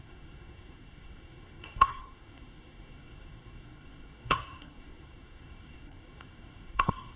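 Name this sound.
ping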